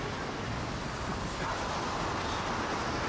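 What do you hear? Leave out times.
Wind buffeting an open-air microphone.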